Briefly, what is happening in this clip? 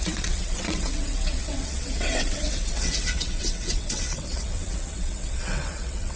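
Freshly deep-fried cauliflower 65 and its oil sizzling.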